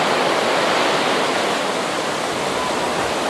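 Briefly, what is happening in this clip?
Soft wind rustling through marsh reeds, with water lapping at the shore.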